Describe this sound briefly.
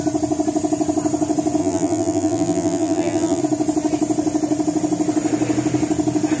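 A small engine idling steadily, with a fast, even pulse.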